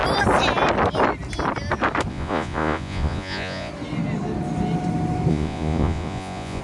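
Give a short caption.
Voices chatting on a car ferry's open deck, with wind on the microphone and the ferry's engine rumbling underneath.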